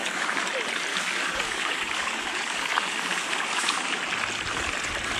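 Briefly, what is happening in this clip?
Small mountain stream running over a shallow riffle: a steady rush and trickle of water.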